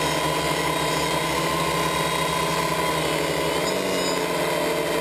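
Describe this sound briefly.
Quadcopter's electric motors and propellers whining steadily, heard from a camera mounted on the craft itself; the pitches waver slightly a few times as the motors adjust speed.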